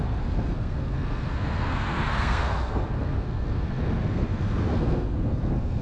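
A car driving slowly along a road, heard as a steady low rumble of road and wind noise, with a hiss that swells and fades about two seconds in.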